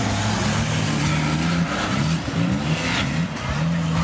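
Modified Suzuki Samurai off-road special's engine revving hard, its pitch climbing and dropping several times as the throttle is worked over rough ground.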